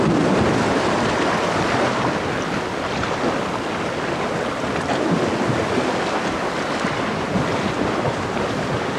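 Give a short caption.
Steady wind and sea surf, with wind buffeting the microphone.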